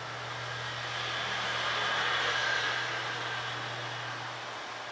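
A vehicle passing: a whoosh that swells to a peak about halfway through and fades away, over a steady low hum.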